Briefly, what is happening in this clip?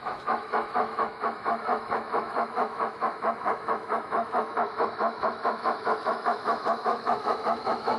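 Steam locomotive exhaust chuffs from a Wheeltappers DCC sound decoder in a Bachmann 9F model, played through a megabass speaker in the tender, beating fast and evenly as the model runs.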